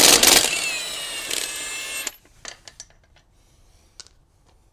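Milwaukee Fuel cordless impact wrench hammering a truck lug nut loose, then spinning it off with a steady whine that sinks slightly in pitch and cuts off about two seconds in. A few light metallic clicks follow as the nut and socket are handled.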